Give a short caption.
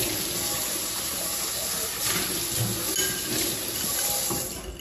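A metal fork scraping and clinking against a ceramic bowl as raw eggs are beaten, with a few sharp taps of the fork on the rim.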